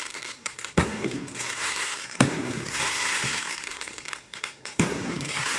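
Aerial fireworks going off: four sharp bangs of bursting shells, a second or more apart, each followed by a dense crackling of crackle stars.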